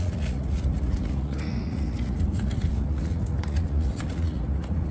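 A sheet of paper being folded and creased by hand, rustling with many small irregular crackles.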